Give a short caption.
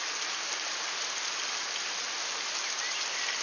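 Heavy rain falling steadily.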